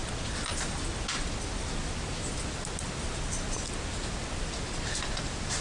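Computer mouse buttons clicking several times over a steady background hiss, the two loudest clicks about a second apart early on and a close double click about two and a half seconds in, with a few lighter clicks near the end.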